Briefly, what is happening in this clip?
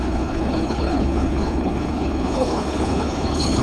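Amtrak passenger cars rolling past close by, with a steady rumble of wheels on rail.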